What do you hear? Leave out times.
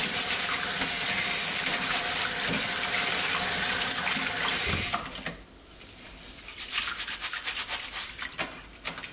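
Water running from a tap in two long spells.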